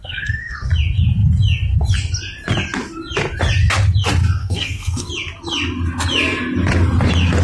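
Birds chirping, many short calls one after another, over a low rumble with a few sharp clicks.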